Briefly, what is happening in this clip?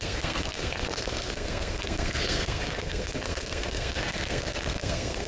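Wood campfire crackling, with irregular sharp pops over a steady hiss.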